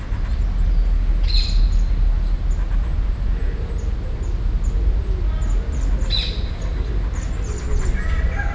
Brussels, Parc Pierre Paulus, Ducks Goose and Jar - Brussels, Parc Pierre Paulus, Ducks, Cock, general ambience
Brussels, Parc Pierre Paulus, Ducks, Cock, general ambience.